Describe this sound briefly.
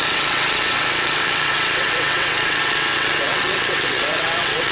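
Pressure washer running steadily, a constant motor drone with a fixed pitch, as its water jet washes down a concrete roof.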